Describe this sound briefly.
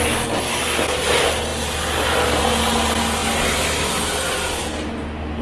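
MST rear-wheel-drive RC drift car's hard tyres scrubbing and rasping across concrete as it slides.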